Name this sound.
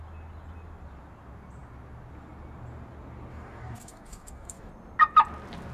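trash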